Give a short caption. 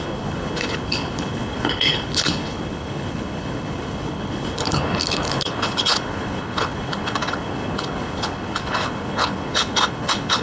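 Rye bread and an egg frying in butter in a pan.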